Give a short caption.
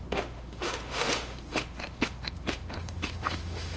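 Tortilla chips dipped in guacamole being bitten and chewed close to the microphone.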